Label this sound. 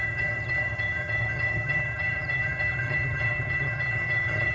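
diesel train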